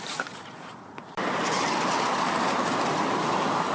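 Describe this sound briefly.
New Bright toy remote-control car's electric drive motor and gears whining in a steady high tone, stopping and starting again several times.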